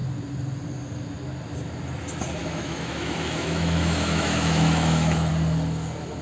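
An engine hum that swells and fades, as of a motor vehicle passing by, loudest about three and a half to four and a half seconds in.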